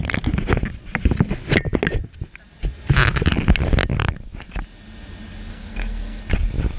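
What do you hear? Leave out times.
Handling noise from a hand-held camera being moved and brushed against surfaces.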